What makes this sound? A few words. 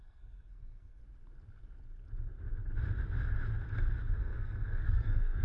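wind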